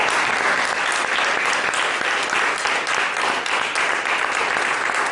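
Audience applause: many people clapping at a steady, even level.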